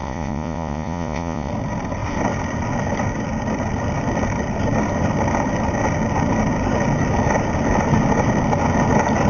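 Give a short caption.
Wind rumble on a moving mountain bike's camera microphone, mixed with tyres rolling on a dirt track and the bike rattling.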